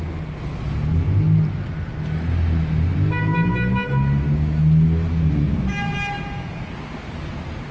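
Traffic running on a wet city street, with engines rumbling. A vehicle horn toots for just under a second about three and a half seconds in, and a higher-pitched horn sounds briefly a couple of seconds later.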